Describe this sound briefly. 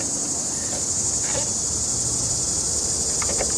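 Steady high chorus of insects.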